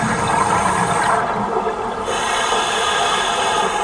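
Scuba diver breathing through a regulator, heard underwater: a low rush of exhaled bubbles, then the regulator's hiss, which breaks off for about a second partway through.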